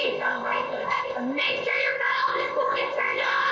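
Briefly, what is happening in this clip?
High-pitched children's voices chattering.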